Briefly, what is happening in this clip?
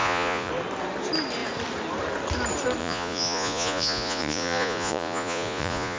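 Table tennis balls clicking off rubber bats and the table, many short sharp strikes from this match and neighbouring tables, over steady background chatter of voices in a large sports hall.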